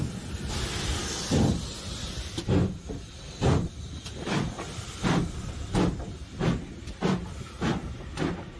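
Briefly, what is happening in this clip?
Steam locomotive pulling away.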